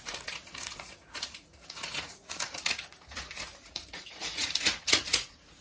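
A thin plastic bag crinkling and rustling as powder is shaken out of it into a metal pot, with many irregular light clicks and crackles.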